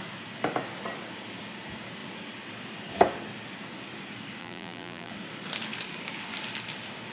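Knife cutting limes on a wooden cutting board: a few soft knocks in the first second, then one sharp knock of the blade meeting the board about three seconds in. Near the end a plastic bag crinkles as it is handled.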